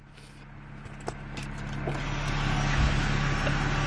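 Steady low hum of a truck engine idling, heard from inside the cab, with a few faint clicks and knocks.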